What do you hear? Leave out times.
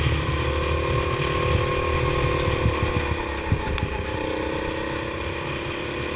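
Go-kart engine heard from on board, running hard.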